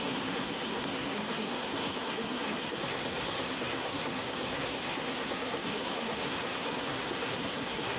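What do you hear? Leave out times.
Match factory machinery running: a match-production machine clattering fast and densely.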